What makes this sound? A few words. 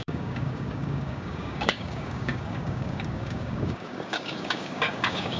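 wok and ladle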